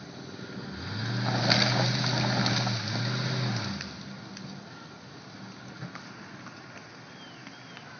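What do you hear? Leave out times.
Toyota Tundra engine revving hard under load as it pulls a tree.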